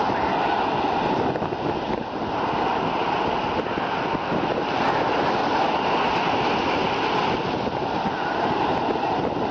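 Ocean surf breaking steadily on the beach, a constant rushing noise, with wind buffeting the microphone.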